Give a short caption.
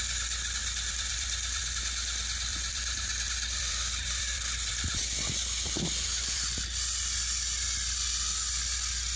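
Battery-powered Thomas & Friends toy train engines running on plastic track: a steady whirring, ratcheting motor-and-gear noise.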